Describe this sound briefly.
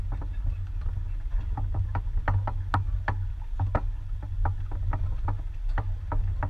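Jeep Wrangler's engine rumbling low as it crawls over a rocky trail.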